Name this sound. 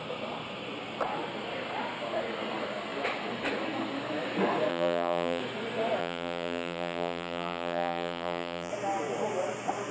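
blower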